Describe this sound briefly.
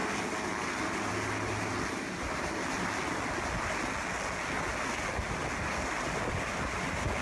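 Twin Otter turboprop's engines and propellers running on the ground.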